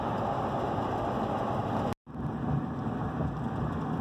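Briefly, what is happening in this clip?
Steady engine and road noise inside a pickup truck's cab while it drives along a paved road.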